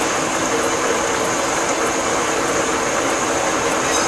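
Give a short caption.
Metal lathe running steadily with a large steel workpiece spinning in the chuck: a continuous machine whir with a steady hum and a thin high whine.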